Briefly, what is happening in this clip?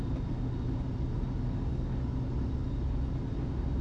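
Scania truck's diesel engine running steadily at highway cruising speed with road noise, heard from inside the cab as an even low hum.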